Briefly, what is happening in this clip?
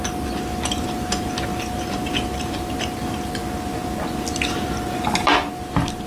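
A wooden spoon stirring wet curry rice in a glass bowl: scraping, with sharp knocks and clinks of the spoon against the glass now and then. A steady hum runs underneath.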